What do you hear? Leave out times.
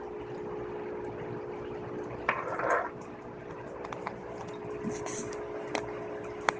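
Metal feeding tongs clicking and tapping on a wooden tabletop, with short scrapes as a dead feeder mouse is handled and moved across it. A steady low hum runs underneath.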